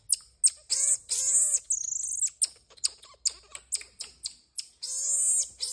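Pet marmoset calling: a rapid run of short, sharp chirps, broken by high wavering trills, a falling whistle about one and a half seconds in and another trill near the end.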